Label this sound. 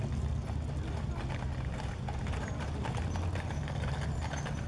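horse hooves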